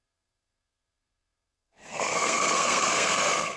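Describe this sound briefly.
Cougar (mountain lion) giving two breathy, hissing exhalations with no clear pitch.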